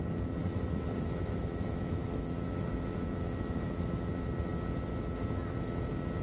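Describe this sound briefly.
Helicopter in flight heard from inside the cabin: a steady, unchanging drone of engine and rotor, with a constant high whine running through it.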